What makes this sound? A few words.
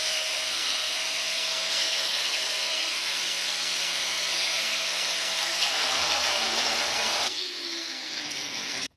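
angle grinder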